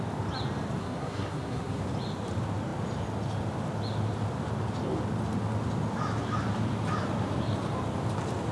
Matoska Park - Matoska Park Part 1
The sound of a warm March day at Matoska Park in White Bear Lake, MN
15 March 2022, ~14:00